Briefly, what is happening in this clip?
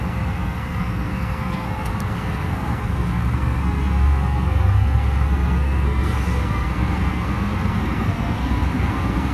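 Interior of an MTR M-Train electric multiple unit: a steady low rumble with a held tone.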